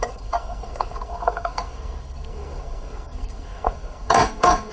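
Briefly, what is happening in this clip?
A hammer taps metal on a motorcycle's rear brake caliper to drive out the two brake-pad retaining pins.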